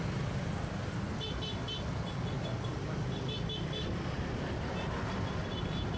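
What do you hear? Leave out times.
Dense road traffic of cars and motorcycles heard from right among it: a steady mix of engine drone and road noise.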